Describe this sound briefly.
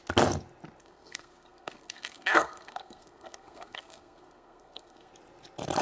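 Fingers poking and squeezing thick slime in a small plastic toy-toilet pot: irregular wet squelches.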